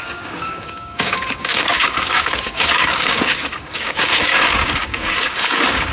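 Dry leaves and fronds crackling and rustling in quick, irregular bursts that start suddenly about a second in, with a sharper crack near the end.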